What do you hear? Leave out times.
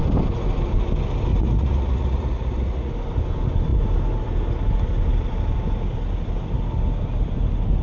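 Diesel multiple unit standing at the platform with its engine idling: a steady low rumble with a faint held tone above it, and uneven low gusts over it.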